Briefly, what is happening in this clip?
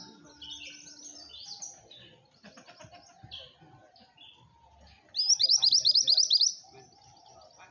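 Minivet (mantenan gunung) singing.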